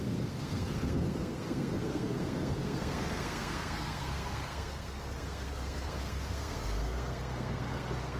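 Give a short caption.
Boat engine running steadily, with water and wind noise on the microphone.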